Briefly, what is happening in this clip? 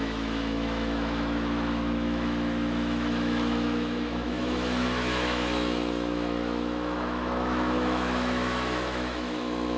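Polaris RZR 900 side-by-side's parallel-twin engine running hard under throttle as the buggy slides in circles on snow. The pitch stays high and wavers slightly.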